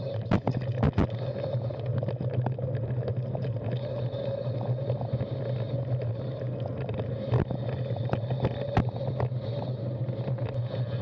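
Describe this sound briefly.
Carbon 6Fattie mountain bike with plus-size tyres rolling over rocky dirt singletrack: a steady rolling drone with frequent clicks and knocks from rocks and bumps.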